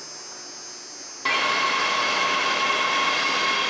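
Los Angeles Metro subway train at an underground platform: loud, even rail noise with steady high-pitched whining tones, starting abruptly about one and a half seconds in. Before that, only a low electrical hum.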